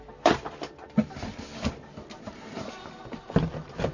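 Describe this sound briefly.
Football boots and cardboard packaging being handled: a run of irregular knocks, bumps and rustles as a pair of boots is lifted out of a shipping box.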